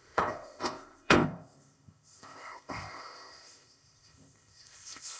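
Metal griddle clanking against a steel workbench as it is handled and turned over: three sharp, ringing knocks in the first second and a half, then a brief scrape and another knock about three seconds in.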